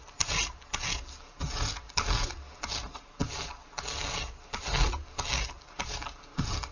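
Small hand paint roller rolled back and forth over fabric laid on a textured print plate: a repeated rasping rub, about two strokes a second, with low thuds as it is pressed down.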